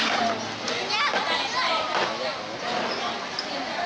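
White plastic chair being tipped and turned over by an orangutan, giving a few sharp knocks on the hard floor, the loudest just after the start and about two seconds in. Voices of people and children chatter underneath.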